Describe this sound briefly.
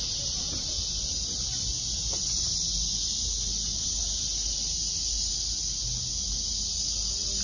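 A steady, shrill chorus of cicadas buzzing, with a low rumble underneath.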